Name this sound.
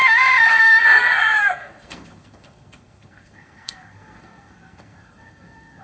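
rooster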